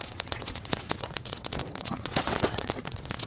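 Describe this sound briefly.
Small wood campfire crackling, with irregular sharp snaps and pops.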